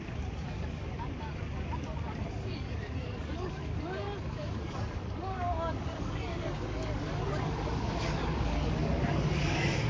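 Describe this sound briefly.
Busy street ambience.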